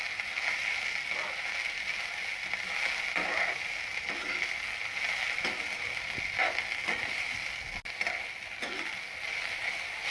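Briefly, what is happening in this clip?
Chopped okra frying in a spoonful of hot oil in a kadhai.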